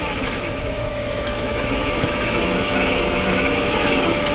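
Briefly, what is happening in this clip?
Electric motors and gearboxes of two scale RC crawler trucks, a Blazer K5 and a Cross RC Demon, whining steadily as they crawl slowly forward over forest ground.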